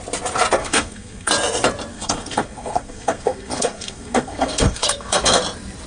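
A hand-held spark gas lighter clicking under a steel wok to light a gas stove burner, with sharp metallic clicks and clinks of metal against the wok and stove coming in irregular clusters.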